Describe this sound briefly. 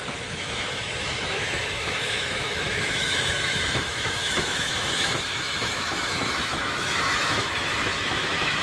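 Steam-hauled passenger train approaching and passing close by, a saddle-tank locomotive with its coaches.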